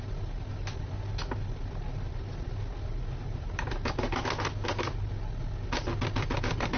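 Flour bag crinkling in quick crackly rattles as flour is shaken out of it into a bread maker pan, in two spells about three and a half and five and a half seconds in, over a low steady hum.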